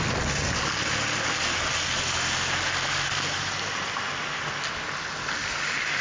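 A car driving past on a wet, slushy road, its low engine hum fading away, under steady wind noise on the microphone.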